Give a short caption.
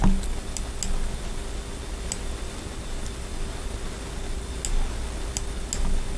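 Computer mouse clicking: about ten faint single clicks at irregular intervals as windows are dragged about the screen.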